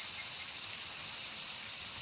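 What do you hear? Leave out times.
Cicada chorus, a steady high-pitched shrilling, with higurashi (evening cicadas) calling over it in rapid pulsed 'kana-kana-kana' trills. Faint trills come and go.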